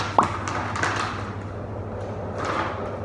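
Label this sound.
dog claws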